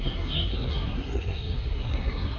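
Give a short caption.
Car driving up a hill road: a steady low rumble of engine and road noise.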